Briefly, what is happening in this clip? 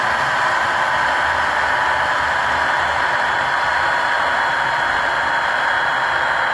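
Piko H0 model of a class 240 'Laminátka' electric locomotive on a roller stand, its factory-fitted sound decoder playing a steady electric-locomotive running sound.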